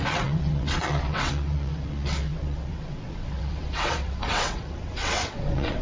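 Paint being brushed onto a canvas: about ten short, irregularly spaced scratchy strokes, over a steady low hum.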